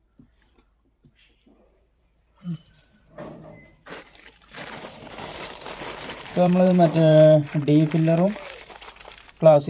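Thin plastic bag crinkling as it is handled over a tin, a long rustle running about five seconds in the second half, with a voice heard over it for a couple of seconds.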